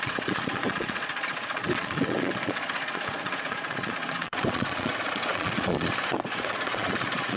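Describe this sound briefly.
Farm tractor's diesel engine running steadily as it hauls a trolley loaded with stone slabs, with frequent irregular knocks and rattles over the engine note.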